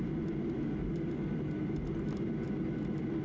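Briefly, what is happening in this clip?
Steady drone of a Boeing 737-800's CFM56-7B engines and airflow heard inside the passenger cabin.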